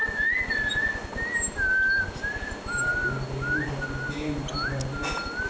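A person whistling a slow tune, one clear note after another with upward slides into some notes. It opens with a baby's brief cry, the loudest sound here.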